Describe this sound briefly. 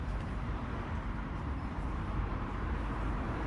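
Busy street ambience: road traffic running steadily along a main road, with a low rumble.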